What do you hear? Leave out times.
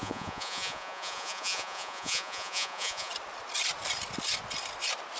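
Packed snow and ice being dug and scraped away from under a stuck Jeep.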